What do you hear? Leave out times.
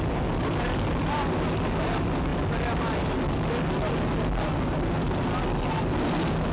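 A vehicle engine idling steadily under a constant loud hiss, with a few short, high beeps.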